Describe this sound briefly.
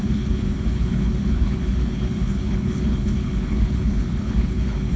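Cabin noise of a Boeing 757-200 taxiing: a steady low engine rumble with a constant drone.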